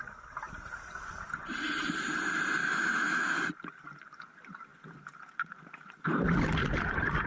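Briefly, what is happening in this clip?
Scuba diver breathing through a regulator.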